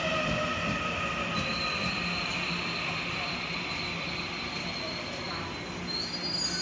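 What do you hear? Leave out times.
Taiwan Railway EMU900 electric multiple unit arriving and braking to a stop: it grows louder as it runs in.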